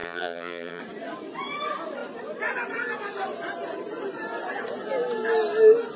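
Several people talking over one another in a low chatter of voices, with one voice getting louder near the end.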